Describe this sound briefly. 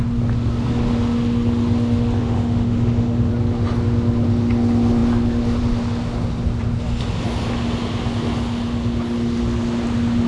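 A motorboat's engine running steadily at an even pitch, with a low rumble beneath it.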